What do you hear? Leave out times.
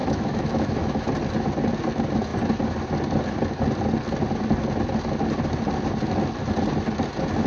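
Heavy rain drumming steadily on a car's roof and windows, heard from inside the car cabin as a dense, unbroken patter.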